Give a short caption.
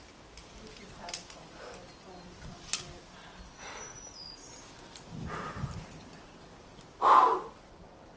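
Outdoor ambience with faint distant voices, a few short high bird chirps and scattered sharp clicks of climbing hardware.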